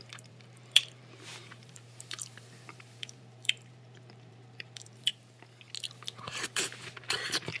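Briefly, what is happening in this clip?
Close-miked wet chewing of a mouthful of soft food, mushrooms and onions in sauce, with smacking mouth clicks.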